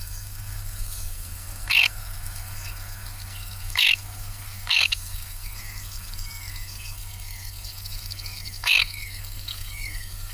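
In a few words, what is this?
tern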